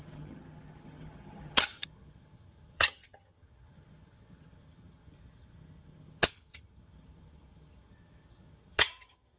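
Crosman 357 CO2 air pistol firing four shots a few seconds apart, each a sharp crack. The last two are followed by a short metallic ring.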